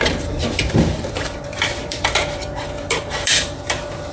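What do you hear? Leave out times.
Handling sounds of a battery being put back onto a battery pack.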